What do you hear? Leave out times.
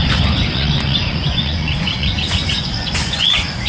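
Birds chirping and calling in quick short notes.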